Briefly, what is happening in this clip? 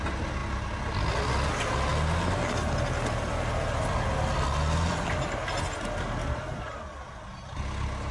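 Kubota tractor diesel engines running under heavy load as they work a tree stump, with the engine revving up and down. Scattered knocks and cracks come from the disc plough cutting through soil and roots.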